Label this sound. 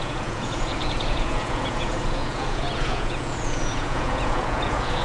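birds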